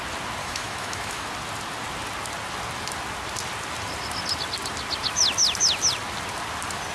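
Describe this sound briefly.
Steady rain falling, with scattered drips. A bird twitters in two bursts of rapid, high, downward-sweeping notes.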